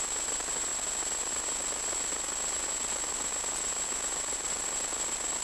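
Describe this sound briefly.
Steady hiss-like static from the audio channel of an analog 1.2 GHz FPV video link, with a constant high-pitched whine over it.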